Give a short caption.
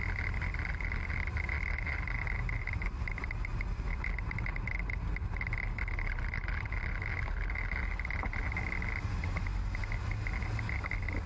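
Fiat Panda 4x4 driving on a snow-covered road: a steady low engine and tyre rumble with no marked revving or changes.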